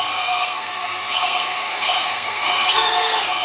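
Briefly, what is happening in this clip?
Cordless 18 V brushless drill/driver in high gear drilling a 4 mm hole through thin steel tube. Its motor whine steps up and down in pitch several times as the bit cuts.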